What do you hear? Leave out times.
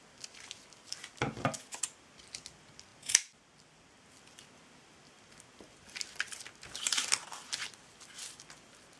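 Scattered handling sounds from working glued jute twine by hand.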